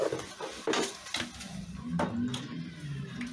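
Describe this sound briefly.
Several scattered clicks and knocks of hands working at a small air compressor's tank as the condensate drain tap is opened; the compressor itself is not running.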